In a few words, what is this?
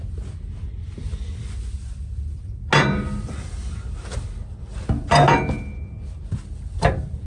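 log clamp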